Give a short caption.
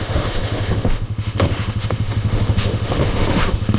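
Small gas dirt bike engine running steadily while riding a trail, with scattered knocks and rattles over it.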